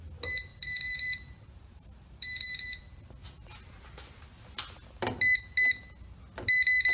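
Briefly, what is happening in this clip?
Non-contact voltage tester pen beeping in about five bursts of rapid, high-pitched beeps as it is held to the switches and outlet, signalling that the freshly re-powered circuit is live.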